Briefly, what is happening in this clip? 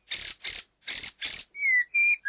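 White-rumped shama (murai batu) singing: a string of loud whistled phrases that swoop up and down, broken by runs of sharp clicking notes and a harsh rasping note.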